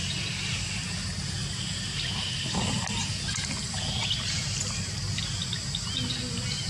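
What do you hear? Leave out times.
Outdoor background noise: a steady low rumble under a constant faint high whine.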